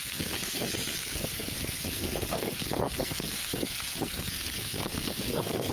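Splash-pad fountain jets spraying from the ground with a steady hiss, while wind buffets the microphone in uneven gusts.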